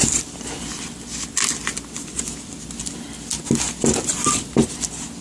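Handling noise: a brief rustle at the start, then about five scattered sharp clicks and knocks as equipment is set up and handled.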